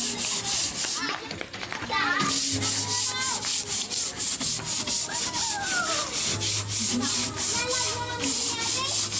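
Scrub pad rubbing back and forth against a painted board wall in quick, even strokes, several a second, with a pause of about a second early on before the scrubbing resumes.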